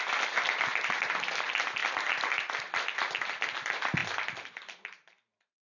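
Audience applauding: many hands clapping steadily, then dying away and stopping shortly before the end.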